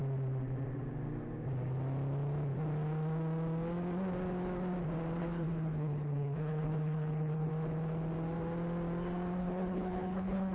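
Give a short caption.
A March 783 Formula 3 car's Toyota Novamotor four-cylinder racing engine heard onboard at speed, climbing in pitch through the gears with a sudden drop at each gear change and falling away under braking before picking up again.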